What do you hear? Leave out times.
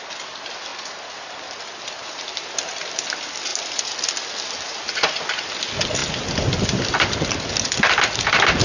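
Hands working small parts: a run of light clicks, taps and rustling as a small cover is fitted and screwed back on.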